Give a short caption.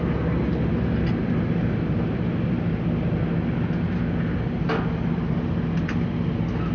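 Heavy diesel engines of working job-site equipment running steadily, a low even drone.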